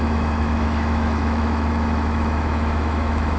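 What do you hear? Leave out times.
Fire appliance's diesel engine running steadily, with a constant low hum and a steady tone, as it drives the aerial platform's hydraulics to bring the cage down.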